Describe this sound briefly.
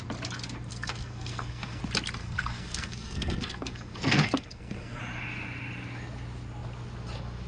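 Clicks and knocks of a herring jig rig and line being handled on a wooden dock.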